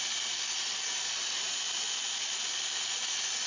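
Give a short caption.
Corded electric hair clippers running steadily as they cut hair close on the back and sides of a head, a constant hum with a hiss that does not break.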